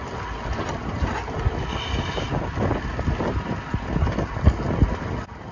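Wind rumbling on the microphone aboard a fishing boat, with several dull knocks, the loudest about five seconds in. The rumble drops away suddenly shortly before the end.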